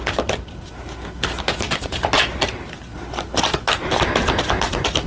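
A deck of tarot cards being shuffled overhand from hand to hand: a run of quick, irregular clicks and snaps of card edges, with two short lulls.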